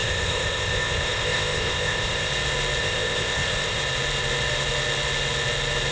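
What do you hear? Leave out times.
Micropolis 1325 5.25-inch full-height MFM hard drive, with a 3600 RPM spindle and rotary voice-coil head actuator, seeking continuously through a random-access benchmark. Its head seeks run together into a steady, dense mechanical buzz over the hum of the spinning platters.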